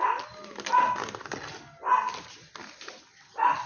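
A dog barking: four short barks spread across a few seconds.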